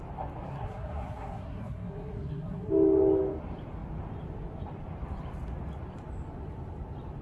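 Low rumble of a freight train rolling by, with one short blast of a diesel locomotive's multi-tone horn about two and a half seconds in, the loudest sound.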